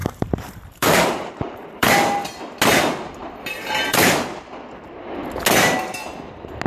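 Six revolver shots fired at a slow, steady pace, roughly one a second, with a short ringing clang from the steel targets after some of the hits.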